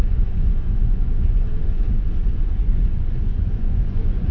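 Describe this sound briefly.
City bus running along, heard from inside the cabin: a steady low rumble of engine and road noise.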